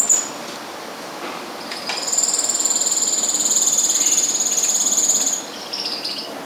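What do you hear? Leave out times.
Blue-faced parrotfinch singing.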